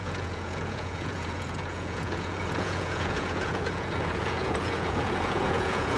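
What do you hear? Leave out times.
Three-cylinder Shay geared steam locomotive running past at close range.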